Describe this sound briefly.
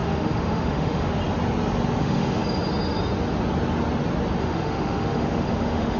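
Madrid Metro train running alongside the platform: a steady rumble of wheels on rail with a faint motor hum.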